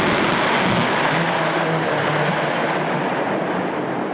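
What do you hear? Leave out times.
Aerojet AJ26 liquid-fuelled rocket engine firing on a static test stand.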